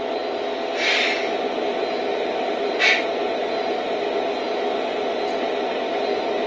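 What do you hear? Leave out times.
Lionel SD70ACe model's onboard diesel sound, the prime mover idling steadily through its small speaker, coming in abruptly.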